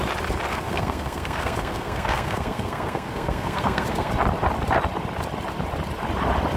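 Wind rushing over the microphone of a moving motorbike, with the bike's engine and road noise running steadily underneath.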